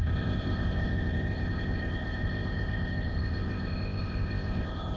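Helicopter turbine and rotor noise in flight, heard from aboard: a steady low drone with several constant high whining tones over it.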